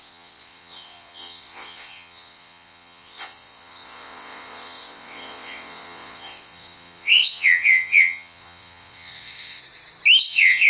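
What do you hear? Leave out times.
Orange-headed thrush singing.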